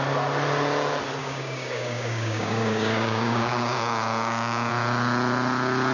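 Engine of a vintage open-wheeled single-seater racing car under hard acceleration out of a bend and up the hill. The note holds fairly even at first, breaks briefly about two and a half seconds in, then climbs steadily in pitch.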